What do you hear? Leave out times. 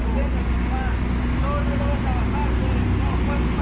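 A steady low engine drone.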